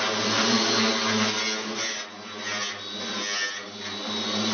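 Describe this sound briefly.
Electric angle grinder with a wire brush attachment scouring rust off a flat steel sheet: a steady motor whine under a harsh scratching hiss.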